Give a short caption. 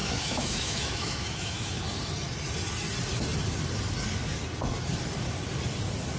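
Narrow-gauge steam locomotive pulling away with steam hissing from its cylinders.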